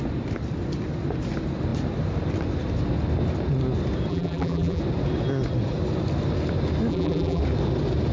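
Steady low rumble of city street traffic, with brief snatches of voices.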